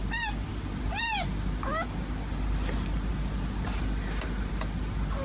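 Chinchillas squeaking: three short high calls in the first two seconds, each rising and falling in pitch, followed by a few faint clicks.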